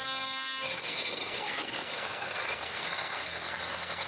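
A truck horn holds one steady note that stops about a second in, then a heavy truck's diesel engine runs loud and rough through an open exhaust pipe as the tractor unit rolls slowly past.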